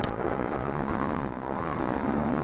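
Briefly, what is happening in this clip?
Wind buffeting a moving action camera's microphone during a fast downhill run on snow, a continuous rough rushing noise, with the scraping hiss of sliding on packed, groomed snow and a few brief sharper scrapes.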